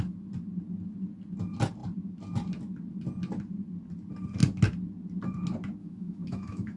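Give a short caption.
Plastic buttons on Lego Powered Up remote controls clicking as they are pressed, irregularly and many times, over a faint steady hum.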